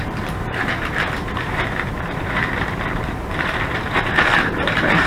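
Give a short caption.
Plastic MRE hot beverage bag crinkling and rustling as it is shaken and handled, mixing water with spiced apple cider powder.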